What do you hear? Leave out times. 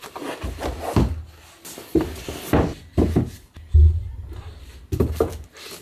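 Hardcover books being handled and set onto a wooden shelf: a series of irregular knocks and thuds, with rubbing and sliding between them.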